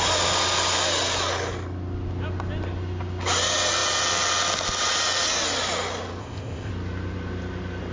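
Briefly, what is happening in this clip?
Husqvarna T542i battery top-handle chainsaw cutting in bursts.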